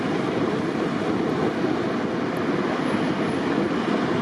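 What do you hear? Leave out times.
Heavy snow-clearing machinery running: a steady, even engine and machine noise with no breaks.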